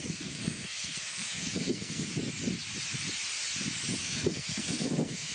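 A flock of common starlings chattering together in a tree, a dense, steady high chatter from many birds at once, with irregular low rumbles underneath.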